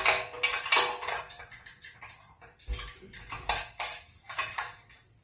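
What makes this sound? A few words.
fifth-wheel hitch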